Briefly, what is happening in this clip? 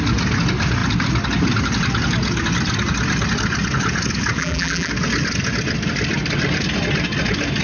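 North American B-25 Mitchell bomber's twin Wright R-2600 radial engines running steadily at low taxi power as the aircraft rolls past.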